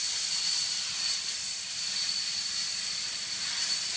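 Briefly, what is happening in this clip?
CNC lathe turning a metal bar: the spindle drive hums under a steady hiss and a thin high whine.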